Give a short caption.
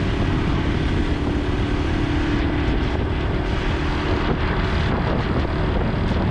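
Honda Super Cub C125's air-cooled single-cylinder 125 cc engine and exhaust running steadily while riding, mixed with heavy wind noise buffeting the microphone.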